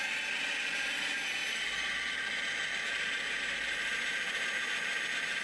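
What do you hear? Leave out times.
Scale model Cat 966 wheel loader's small electric motors and gears whirring steadily as it drives back and forth and works its bucket.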